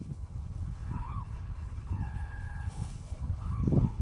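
Birds calling: a few short curving calls, then two long, slightly falling calls, over a low rumble of wind on the microphone.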